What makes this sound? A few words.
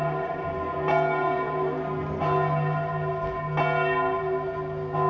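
church bell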